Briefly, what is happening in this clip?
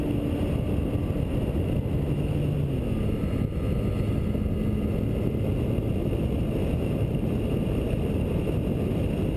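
Radio-controlled T-28 Trojan model airplane in flight, heard from a camera under its wing: a heavy rush of wind on the microphone over the steady drone of its motor and propeller.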